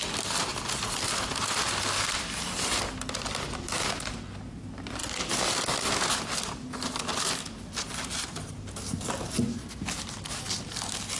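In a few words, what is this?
paper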